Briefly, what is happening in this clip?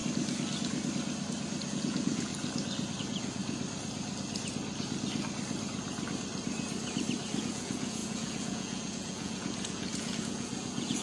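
A steady low drone of a motor running, with faint short high peeps of ducklings now and then.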